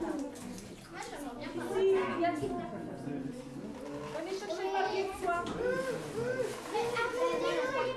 Court-St.-Étienne, Belgique - The nursery
A nursery, inside the Sart school. It looks like dissipated, but children are really working !